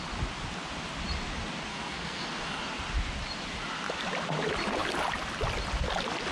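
Kayak paddle strokes in calm water: the Braca VII paddle blades dip in and pull through, with splashes and drips that grow busier about halfway in. A faint high chirp repeats about once a second.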